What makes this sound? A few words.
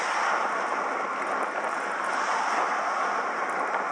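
wind noise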